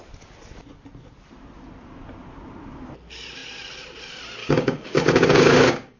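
Cordless impact driver driving wood screws through a scrap block into a 2x4: the motor spins up, then two bursts of rapid hammering about a second each, with a brief pause between them as the screws seat.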